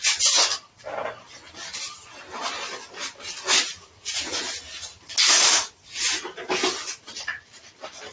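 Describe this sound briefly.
Boxing gloves being pulled on and adjusted by hand: irregular bursts of rustling and scraping.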